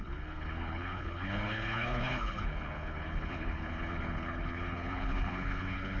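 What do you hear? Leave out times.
Kawasaki KE100's two-stroke single-cylinder engine running as the bike is ridden off-road.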